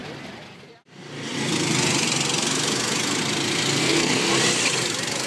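Small engines of miniature parade cars running steadily as they drive past, coming in after a brief drop to silence about a second in.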